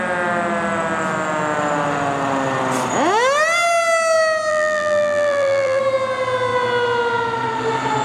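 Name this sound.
siren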